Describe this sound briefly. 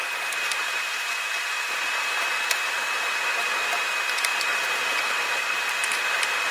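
Scattered small clicks of a small screwdriver turning screws into a graphics card, over a steady hiss with a thin steady high tone.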